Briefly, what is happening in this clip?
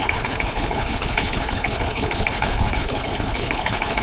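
Two-wheel power tiller's single-cylinder diesel engine running steadily with an even, rapid chug as the tiller is driven slowly along.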